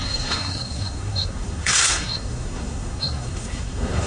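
Still-camera shutters clicking: a few faint clicks and one louder, longer click about halfway through.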